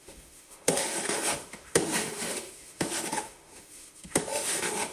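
Metal spoon stirring and scraping rice in a metal pot: a sharp clink of spoon on pot about once a second, four in all, each followed by a scrape through the rice.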